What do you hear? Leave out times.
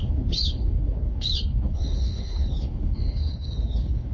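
A bird calling: a few soft chirps.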